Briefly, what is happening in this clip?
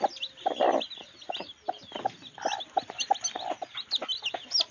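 Hens clucking on a nest of eggs and newly hatched chicks.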